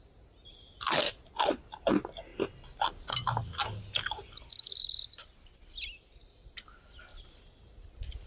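Crisp crackers crunching as they are bitten and chewed: one loud bite about a second in, then a run of smaller crunches for a few seconds. Birds chirp in the background.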